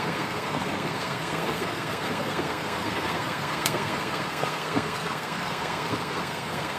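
Heavy rain beating on a car's roof and windshield, heard from inside the cabin as a steady hiss, with one sharp tick about four seconds in.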